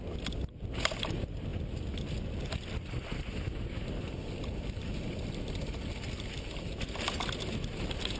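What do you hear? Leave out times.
Wind rushing over a helmet-mounted GoPro's microphone as a Rocky Mountain downhill mountain bike rides fast down a dirt and gravel trail. The tyres rumble and the bike rattles and clatters over bumps throughout.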